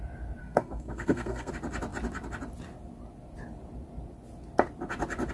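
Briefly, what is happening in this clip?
A coin scratching the coating off an instant lottery scratch-off ticket in two bursts of rapid scraping strokes. Each burst starts with a sharp tap as the coin meets the card.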